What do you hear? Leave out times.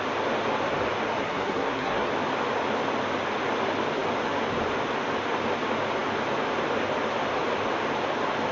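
A steady hiss of background noise with no distinct events.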